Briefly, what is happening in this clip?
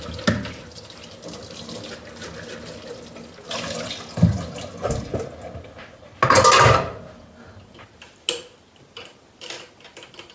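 Water running from a kitchen tap into a sink, with dishes knocking now and then.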